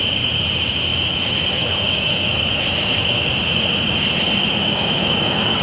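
Night chorus of crickets: a steady high trill with a regular chirping pulse about three times a second, over a faint low rumble.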